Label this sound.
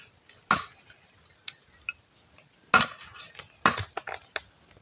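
knife chopping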